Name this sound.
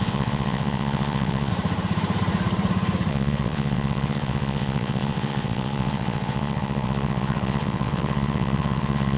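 vehicle engine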